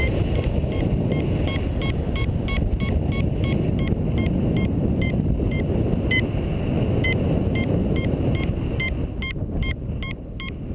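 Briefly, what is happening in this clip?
Wind rushing over the microphone in paraglider flight, with a variometer beeping in short, evenly repeated high tones.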